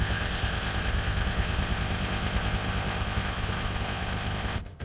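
Volvo Penta marine diesel engine idling steadily, heard close up with the engine compartment open. It cuts off suddenly near the end.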